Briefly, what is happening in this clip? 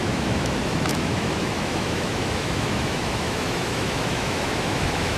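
Thunder rumbling over a steady hiss of rain.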